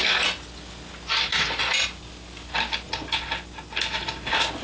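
Small 1/4-20 steel hex-head bolts clinking and rattling against aluminium rails as they are set into the rail slots and pushed into line. The clinking comes in about four short clusters of clicks.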